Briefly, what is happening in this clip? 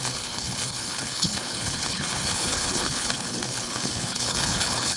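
Lincoln Pro-Core 100 flux-core wire welder arc crackling steadily while a bead is laid on a steel bumper bracket.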